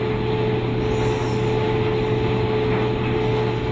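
Steady background hum with a constant faint tone running underneath; no distinct event.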